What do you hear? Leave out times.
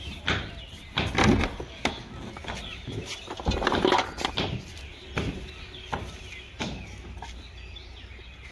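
Irregular clicks and knocks of plastic pipe fittings being handled while solvent cement is brushed on from a tin.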